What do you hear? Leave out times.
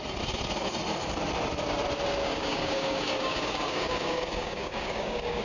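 Boeing 777 passing close overhead, its twin turbofan engines making a loud, steady rush of jet noise with a whining tone that slowly falls in pitch.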